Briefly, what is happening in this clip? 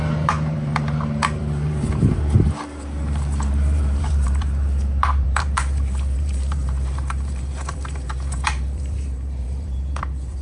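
Light metallic clicks and taps, scattered irregularly, as small hand tools work at bolts on a motorcycle engine case. A low steady hum runs beneath and slowly fades.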